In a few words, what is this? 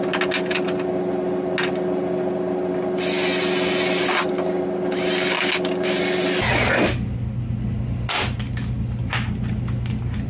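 cordless drill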